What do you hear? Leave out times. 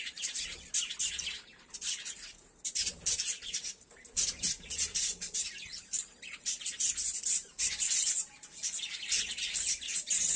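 Budgerigars chattering and chirping in a busy stream of rapid high notes, with a few brief pauses.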